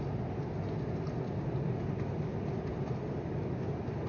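A steady low mechanical hum and rumble that does not change.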